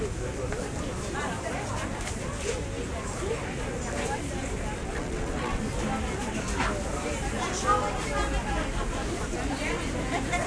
220429 1835 FR FlowerMarket
Flower Market at Nice, France (binaural, please use headset for 3D effects).
The flower market is one of the place you have to visit in Nice. There, you can find flowers, of course, but also vegetables, fruits, perfumes, and many delicious food and traditional products from south-east of France.
Here, I’m walking through the market, to let you hear its typical atmosphere, with sellers, buyers from different countries, and other sounds you would normally hear in a French market.
Recorded in April 2022 with an Olympus LS-P4 and Ohrwurm 3D binaural microphones.
Fade in/out and high pass filter at 60Hz -6dB/oct applied in Audacity.
ambience, atmosphere, binaural, buyers, field-recording, flower-market, France, French, language, market, Nice, outdoor, people, sellers, soundscape, tourists, traditional, typical, vendors, voice